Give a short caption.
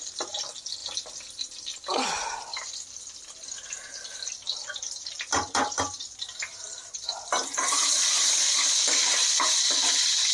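Hot oil sizzling faintly in a stainless-steel kadhai with hing and a bay leaf in it, with a few clinks and knocks.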